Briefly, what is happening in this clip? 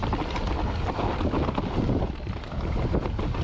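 Mountain bike descending a loose dirt trail: wind buffeting the handlebar camera's microphone over tyres crunching on dirt and the bike rattling and clattering over bumps.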